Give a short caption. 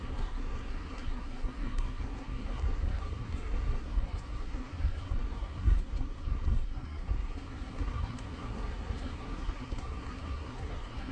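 Cabin noise inside a Jaguar I-Pace electric car on the move: a steady low rumble of road and tyre noise with a faint steady hum above it, and no engine note.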